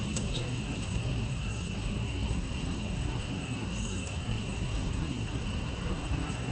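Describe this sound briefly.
A few short, high bird chips scattered over a steady low outdoor rumble and a constant high-pitched insect drone.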